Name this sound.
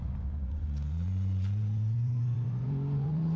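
car engine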